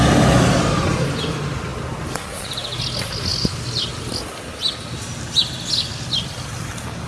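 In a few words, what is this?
car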